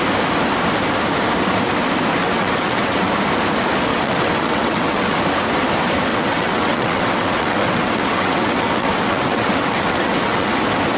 猴洞坑瀑布, 礁溪鄉白雲村, Taiwan - Streams and waterfalls
Streams and waterfalls
Zoom H2n MS+XY
Jiaoxi Township, Yilan County, Taiwan, 7 December 2016, ~13:00